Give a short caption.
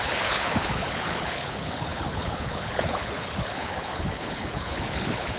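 Sea waves washing, with wind gusting on the microphone.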